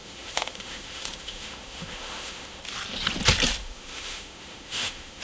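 Footsteps in dry fallen leaves and the knock and scrape of a wooden pole being pulled from a pile of logs, loudest with a thump about three seconds in, then rustling as the pole is stood upright.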